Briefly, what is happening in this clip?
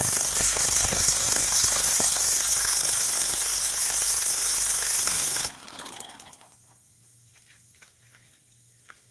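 Small home-built wobbler (oscillating-cylinder) steam engine running flat out on compressed air: a fast, steady clatter with a strong hiss of air.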